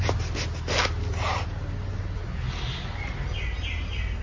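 Kitchen knife slicing breadfruit on a cutting board: a few faint cuts in the first two seconds.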